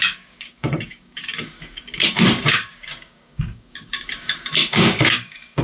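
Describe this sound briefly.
Manual squeeze-action staple gun firing 3/8-inch staples through jute webbing into a wooden seat frame.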